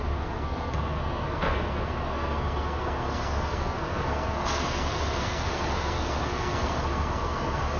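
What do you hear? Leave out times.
Parked semi trucks idling.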